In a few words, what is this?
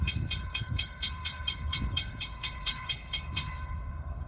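crossing bell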